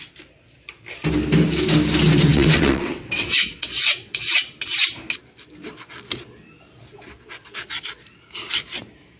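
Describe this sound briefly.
Kitchen knife scraping and cutting through raw fish flesh on a plastic cutting board.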